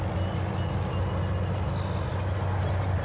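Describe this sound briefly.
Insects in summer grasses giving a steady, high, unbroken buzz, over a low steady rumble.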